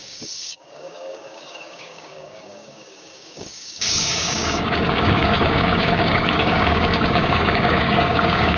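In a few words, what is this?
cooking curry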